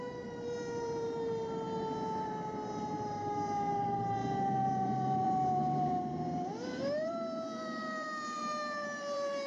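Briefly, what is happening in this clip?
Fire truck's diesel engine running steadily.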